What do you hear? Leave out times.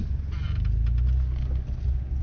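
Jeep Wrangler JK's engine running at low speed as it crawls along a rough trail, heard from inside the cab.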